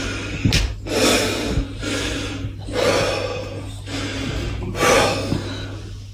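A man breathing hard in noisy, forceful breaths, four of them about a second apart, as he strains to hold flexed bodybuilding poses. A sharp click about half a second in.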